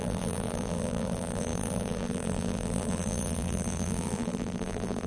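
Steady low drone of an idling vehicle engine, with street noise around it.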